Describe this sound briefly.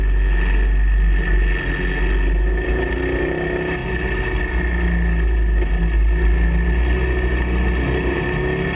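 Motorcycle engine running on the move, its pitch rising and falling with the throttle through a run of curves, under a heavy low rumble of wind on the microphone.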